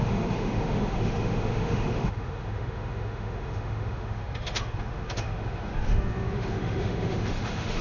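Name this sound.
combine harvester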